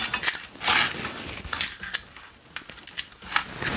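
Hand-handling noise of an e-bike wiring cable being fed under the frame by the mid-drive motor: scattered rustles and light clicks, with a brief squeak near the end.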